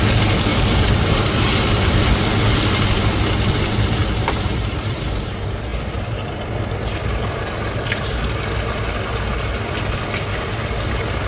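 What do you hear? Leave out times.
Pieces of smoked fish frying in sunflower oil in a pan.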